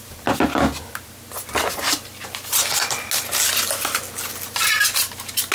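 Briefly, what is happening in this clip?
Cardboard and paper packaging of a new Apple MacBook Pro being opened by hand.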